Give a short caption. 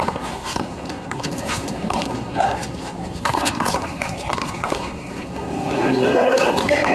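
A one-wall handball rally.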